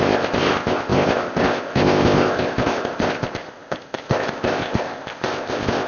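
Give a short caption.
Wolff Vuurwerk 'Final Fate' 156-shot fan cake firing.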